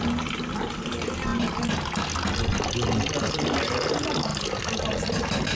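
Water from a thin pipe running steadily into a plastic bucket, filling it.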